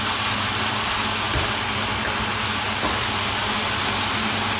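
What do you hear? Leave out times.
Pieces of pargit (boneless chicken thigh) sizzling in a stainless steel frying pan, with a wooden spoon knocking against the pan now and then.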